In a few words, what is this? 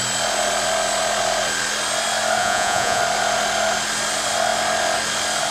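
power saw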